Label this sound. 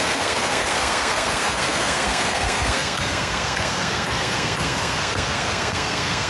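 waterfall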